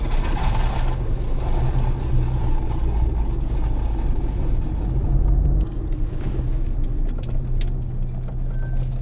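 Car interior rumble: a steady low drone of engine and road noise heard from inside the cabin, its sound shifting about five and a half seconds in, with a few faint clicks afterwards.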